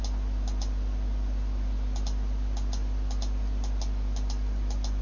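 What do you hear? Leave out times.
Computer mouse button clicking repeatedly, often in quick pairs, as checkboxes in a software list are unticked one after another, over a steady low electrical hum.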